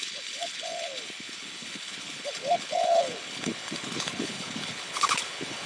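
A dove cooing: two phrases, each a couple of short coos followed by a longer falling coo, the second louder. A brief rattle of sharp clicks near the end.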